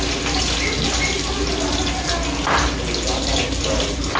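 Homemade buffalo sauce heating in a small frying pan on a gas burner: a steady low hiss broken by two sharp pops, one a little past halfway and one near the end.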